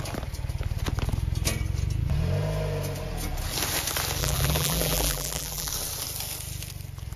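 Car engine running with its pitch rising and falling every few seconds, as steel saw-blade wheels roll over crushed plastic cups and then a pile of yellow sticks, with scattered crackling and crunching. A hiss swells about three and a half seconds in, as the blade rolls over the sticks.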